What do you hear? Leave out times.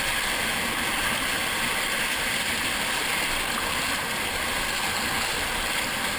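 Whitewater rapid rushing and churning around a kayak.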